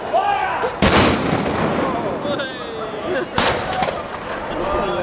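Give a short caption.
Black-powder muskets firing a ragged series of shots.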